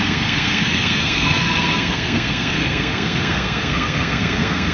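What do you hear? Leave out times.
Narrow-gauge steam locomotive at work.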